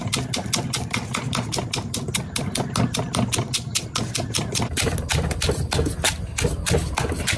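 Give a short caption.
Wooden pestle pounding in a heavy mortar.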